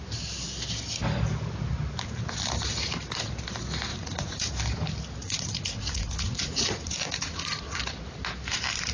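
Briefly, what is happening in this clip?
A screen-protector cleaning-wipe sachet being torn open and handled, with crinkling packaging and many small sharp crackles and clicks.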